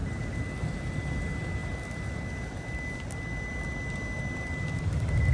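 Heavy rain pouring down on a flooded street, with a steady low rumble underneath. A single steady high-pitched tone sounds through most of it and stops shortly before the end.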